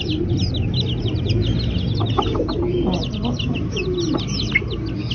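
A flock of young chickens feeding: constant high peeping and chirping over lower clucks. A few sharp taps stand out near the end.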